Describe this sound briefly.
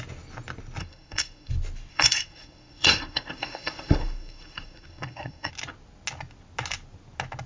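Irregular small clicks and taps of tiny brass lock pins and metal tools: pins being tipped out of a lock cylinder and set down on a plastic pinning tray, and a steel pick tapping against the brass shell.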